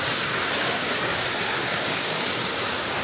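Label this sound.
stream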